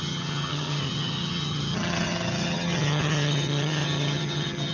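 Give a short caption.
A small petrol engine running steadily at high speed. Its speed dips briefly a few times.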